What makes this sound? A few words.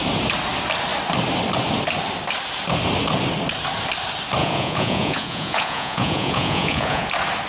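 tinikling poles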